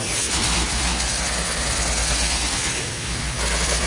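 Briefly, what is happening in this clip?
High-pressure water jet from a pressure-washer lance spraying onto stone patio slabs.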